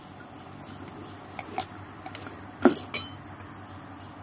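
Grease gun being pumped into a propeller shaft universal joint through its grease nipple: a few scattered metallic clicks and clinks, the loudest just under three seconds in.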